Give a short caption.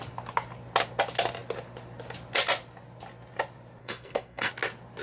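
Irregular clicks and knocks from a small black plastic project box being handled, its lid fitted back on and the box set down on a desk.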